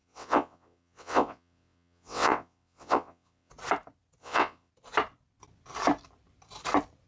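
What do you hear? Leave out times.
Kitchen knife dicing a raw potato on a wooden cutting board.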